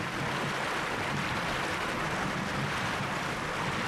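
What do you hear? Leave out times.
Hunter 41 sailboat sailing in strong wind, heard onboard: a steady rush of water along the hull mixed with wind.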